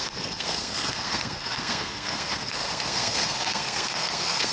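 Wind rushing over the microphone of a camera on a moving motorbike, mixed with the bike's engine and tyres hissing on a wet road, with a sharp tick just after the start.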